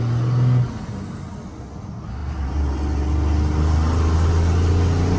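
Second-generation Dodge Ram's 24-valve Cummins 5.9-litre inline-six turbo diesel with an aftermarket exhaust, heard from inside the cab. It eases off a little after half a second in, then pulls again with a deep drone that grows louder and slowly rises in pitch as the truck gathers speed.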